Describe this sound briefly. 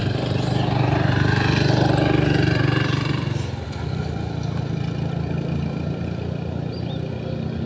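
Motor vehicle engine passing by.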